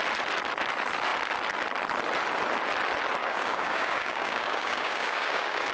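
Steady rushing noise of riding a Begode RSHS electric unicycle along a trail: tyre and wind noise, with no motor whine standing out.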